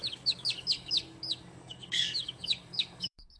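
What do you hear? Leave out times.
A brood of baby chicks peeping: many short, falling chirps overlapping rapidly over a low steady hum.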